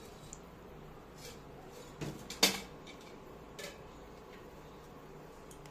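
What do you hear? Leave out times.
Metal kitchenware being handled and set down: about five short, sharp clinks and knocks.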